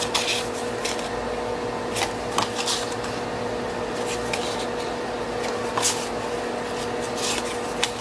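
Stack of printed paper 3x4 journaling cards being flipped through by hand, each card slid off the front of the pile with a short papery swish, irregularly every second or two. A faint steady hum runs underneath.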